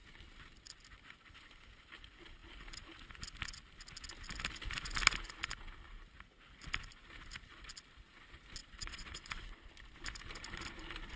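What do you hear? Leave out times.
Mountain bike riding fast down a rocky dirt trail: tyres rolling over dirt and stones while the bike rattles and knocks over the bumps, with several louder sharp clacks at irregular moments.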